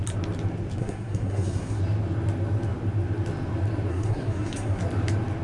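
Passenger coach running at speed, heard from inside the compartment: a steady low rumble with scattered sharp clicks and rattles from the car.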